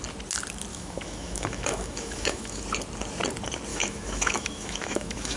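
Close-miked chewing of iskender doner meat, with scattered wet mouth clicks and smacks.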